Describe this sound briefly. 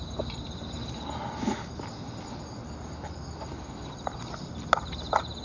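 Eating rice out of an opened tin can with wooden chopsticks.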